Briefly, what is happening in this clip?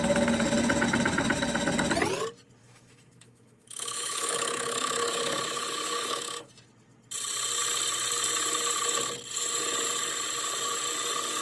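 Turning gouge cutting into a spinning walnut-and-cherry bowl blank on a wood lathe: a loud, steady cutting noise in several passes, broken by short pauses as the tool comes off the wood.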